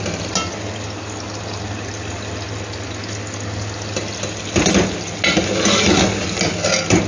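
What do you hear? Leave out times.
A metal spoon stirring and scraping through aloo keema (potato and minced mutton curry) in a cooking pot, with the curry sizzling.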